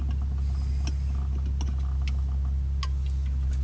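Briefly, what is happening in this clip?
Steady low drone of an Infiniti G35's 3.5-litre V6 engine running, heard inside the car's cabin, with scattered light clicks and ticks on top.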